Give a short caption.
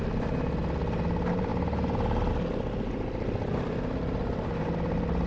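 Small Suzuki 2.5 horsepower outboard motor running steadily under way, pushing a 12-foot jon boat at an even throttle.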